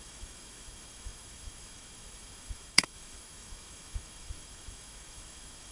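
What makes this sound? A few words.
computer mouse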